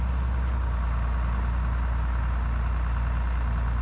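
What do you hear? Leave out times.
John Deere 4430's six-cylinder turbocharged diesel running steadily at low speed as the tractor drives slowly.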